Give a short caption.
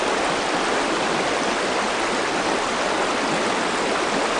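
Shallow rocky mountain stream tumbling over small cascades between boulders: a steady, unbroken rush of water.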